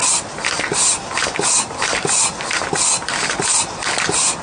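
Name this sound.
bicycle pump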